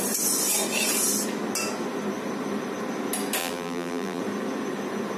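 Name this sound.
spatula on wok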